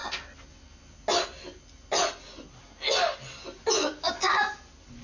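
A person coughing, about six dry coughs spaced roughly a second apart, the last few coming closer together: the coughing of someone ill with a fever.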